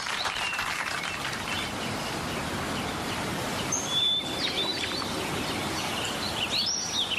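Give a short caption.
Birds chirping and singing over a steady outdoor background hiss.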